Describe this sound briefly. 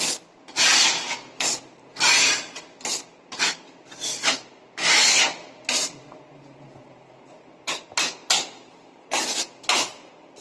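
Putty knife spreading and scraping wall putty across a plastered surface in many short, irregular rasping strokes, filling small holes as touch-up before repainting.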